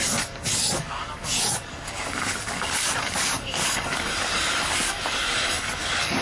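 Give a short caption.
Rustling and scraping of camping gear being handled and packed.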